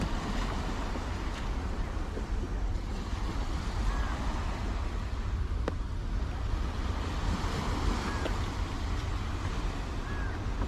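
Steady wash of sea surf with wind buffeting the microphone, and a few faint short chirps now and then.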